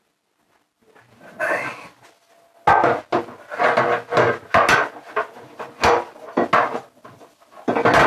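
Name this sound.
power tool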